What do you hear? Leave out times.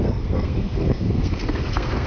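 Mountain bike riding fast down a rough dirt and rock trail: tyres crunching over gravel and stones, the bike rattling and knocking over the bumps, under steady wind rush on the microphone.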